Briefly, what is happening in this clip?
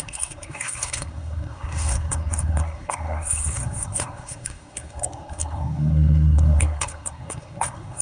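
Machete blade scraping and cutting thin bamboo sticks, with frequent sharp clicks and knocks of blade and bamboo pieces.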